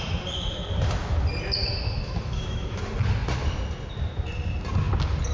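Badminton rally: rackets striking the shuttlecock in sharp cracks, training shoes giving short high squeaks on the sprung wooden court, and thudding footfalls, all echoing in a large hall.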